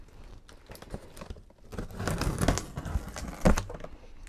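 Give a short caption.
A box cutter slitting the packing tape on a cardboard box.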